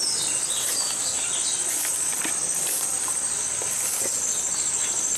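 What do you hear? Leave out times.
Steady, high-pitched chorus of insects chirring, with irregular footsteps squelching and clicking in wet mud.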